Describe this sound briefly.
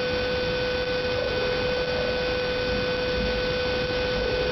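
A steady, even hum with a clear pitch and fainter overtones, like electrical whine in the recording.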